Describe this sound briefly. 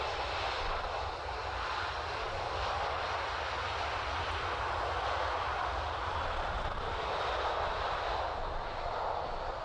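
Boeing 737-800's twin CFM56 jet engines running with a steady roar and deep rumble.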